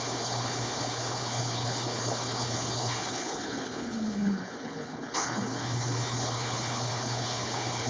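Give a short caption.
A vacuum-type electric motor runs steadily in two spells.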